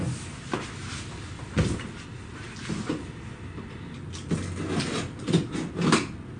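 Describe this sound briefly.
Cardboard boxes and packing being handled on a glass-topped table.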